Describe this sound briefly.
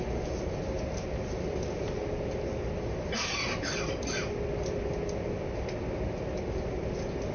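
High-speed train running, heard from inside the passenger car: a steady low rumble with a faint electric hum.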